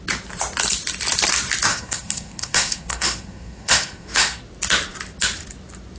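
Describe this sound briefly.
Pokémon trading cards being handled: cards flipped and slid against one another, in an irregular run of sharp clicks and short rustles.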